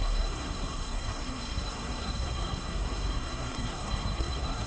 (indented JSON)
{
  "title": "Austin, Brazos Street, Gas pipe",
  "date": "2011-11-11 19:06:00",
  "description": "USA, Texas, Austin, Gas, Pipe, Binaural",
  "latitude": "30.27",
  "longitude": "-97.74",
  "altitude": "163",
  "timezone": "America/Chicago"
}